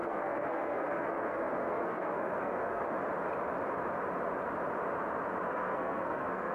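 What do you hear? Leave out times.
Airbus A400M's four TP400 turboprop engines running with a steady drone as the aircraft taxis after landing.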